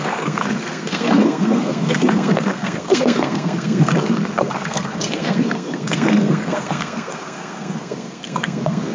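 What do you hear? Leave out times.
Sea kayak paddling: the paddle blades dip and splash into the water in irregular strokes, with water trickling and lapping around the hull.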